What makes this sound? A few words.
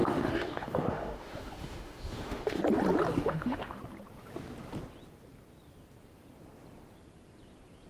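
canoe paddle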